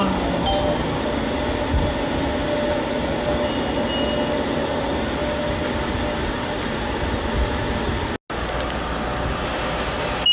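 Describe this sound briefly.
Subway station ambience.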